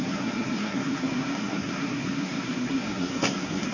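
Truck engine idling: a steady low hum with an even pulse beneath it, and a faint click about three and a half seconds in.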